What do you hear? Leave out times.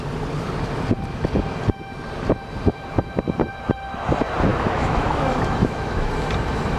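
A car driving, heard from inside the cabin: a steady road and engine rumble with frequent short, sharp knocks and thumps.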